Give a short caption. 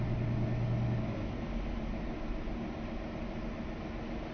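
Inside a 2013 Mercedes-Benz Citaro O530G articulated bus with a Voith automatic gearbox, under way: a steady engine and drivetrain drone with road noise.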